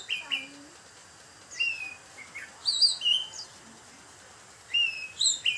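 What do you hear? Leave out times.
Orange-headed thrush (anis merah) singing loudly.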